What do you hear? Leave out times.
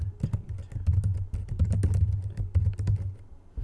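Typing on a computer keyboard: irregular runs of keystrokes, each a click with a dull thump, with short pauses between the runs.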